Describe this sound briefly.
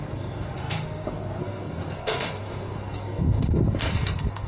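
Steady low hum under a few scattered sharp clicks. A dull bump with clicks.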